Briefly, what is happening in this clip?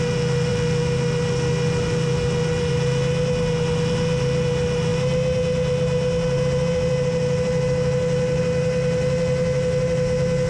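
Seven-inch long-range quadcopter's motors and three-blade propellers whining steadily at cruising throttle: one steady pitch with a row of overtones over a low rumble.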